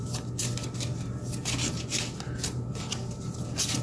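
A deck of oracle cards (her karma deck) being shuffled by hand: a run of quick, irregular soft card snaps.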